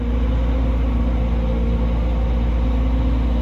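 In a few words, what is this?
crane engine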